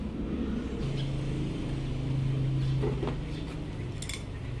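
A few light metallic clicks as a motorcycle's front brake lever is fitted onto the handlebar master cylinder, over a steady low hum that starts about a second in.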